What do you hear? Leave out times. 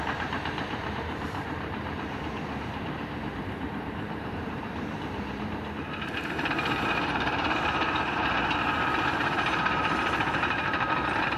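Caterpillar D5K2 LGP crawler dozer working dirt: its diesel engine running under load with the clatter of its steel tracks.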